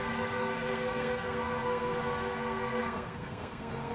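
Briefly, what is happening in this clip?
Shay geared steam locomotive's chime whistle blowing in two long blasts.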